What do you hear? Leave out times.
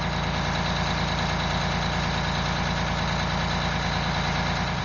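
GM PD-4104 coach's Detroit Diesel two-stroke engine idling at a steady raised speed.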